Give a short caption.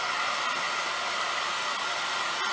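Hair dryer blowing steadily: a constant airy hiss with a faint steady whine in it.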